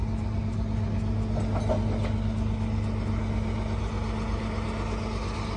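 Flatbed tow truck's engine running steadily at idle, a continuous low hum.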